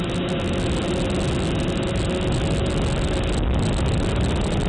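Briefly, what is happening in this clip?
Quadcopter motors and propellers humming close to the onboard microphone, the pitch wavering slightly with the throttle.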